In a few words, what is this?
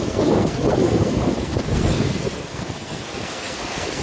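wind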